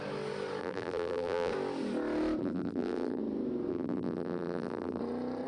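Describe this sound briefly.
Off-road buggy's engine revving hard under load.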